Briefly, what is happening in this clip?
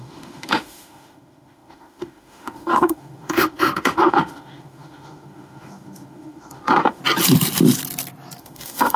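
Glass mason-jar blender cup and its plastic lid being handled: scattered clinks, knocks and clatters of glass and plastic as the jar is lifted off the blender base and a straw lid is fitted.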